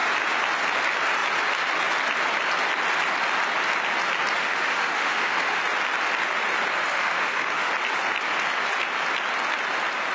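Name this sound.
applause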